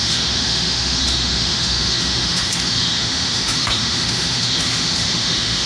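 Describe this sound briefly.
Steady high chorus of insects, an even shrill hiss, with a few sharp clicks now and then.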